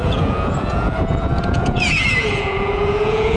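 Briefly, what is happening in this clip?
Electric go-kart motors whining over a steady low rumble, the pitch sweeping down as the karts slow for corners and climbing again as they accelerate, with several karts' whines overlapping.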